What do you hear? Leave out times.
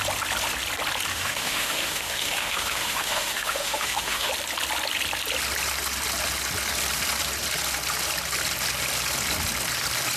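Water from a garden stone fountain's jet splashing and trickling into its basin and over the rocks.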